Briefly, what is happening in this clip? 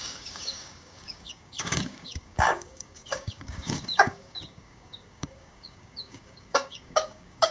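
Lavender Old English Game bantam hen clucking among her newly hatched chicks as they feed, with many short sharp clucks and pecking taps throughout.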